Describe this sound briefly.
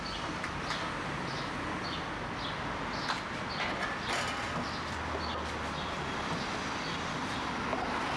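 Street ambience: a steady wash of traffic noise with small birds chirping over it again and again.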